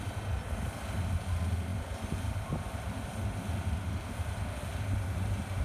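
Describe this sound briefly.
Skid steer loader's engine running steadily under load as the machine drives across a dirt course, a low steady rumble.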